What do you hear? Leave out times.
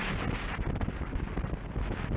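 Strong wind buffeting the microphone of a camera on a jet boat running fast through choppy water, irregular low thumps over a steady rush of wind, water and spray.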